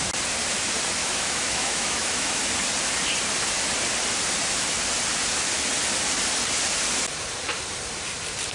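Steady even hiss that drops in level near the end, after which a few faint clicks of a knife blade paring a potato are heard.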